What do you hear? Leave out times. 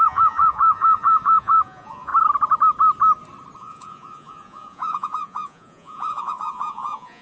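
Zebra dove (perkutut) cooing.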